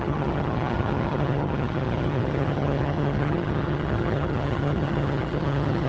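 Steady wind rush and road noise from a motor scooter ridden at about 30 km/h, with the scooter's engine drone underneath. A faint steady hum comes in partway through.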